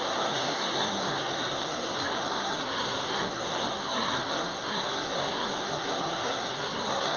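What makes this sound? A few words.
rapids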